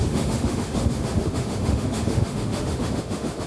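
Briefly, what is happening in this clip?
Heritage railway passenger coach running along the track, heard from an open carriage window: wheels on the rails with wind rush, getting gradually quieter.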